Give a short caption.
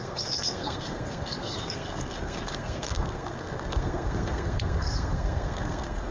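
Outdoor riverside ambience with a low, steady wind rumble on the microphone.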